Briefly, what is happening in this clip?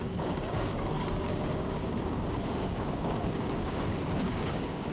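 A 1985 R62A subway car running through a tunnel, heard from inside the car: a continuous loud rumble of wheels on rail and rail-joint clatter.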